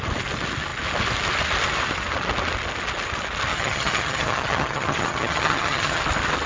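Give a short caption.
Wind rushing over the microphone and water splashing along the hull of a Boston Whaler running fast across choppy water: a loud, steady rush that swells and eases, with a low rumble underneath.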